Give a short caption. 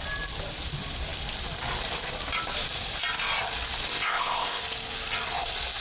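Sliced meat sizzling in hot oil in a large metal wok, stirred with a metal spatula that scrapes and clinks against the pan over and over, some strokes leaving a short ringing tone.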